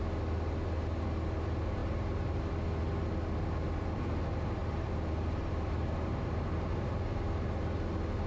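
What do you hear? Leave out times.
Cessna 172's engine and propeller droning steadily in cruise, heard from inside the cockpit.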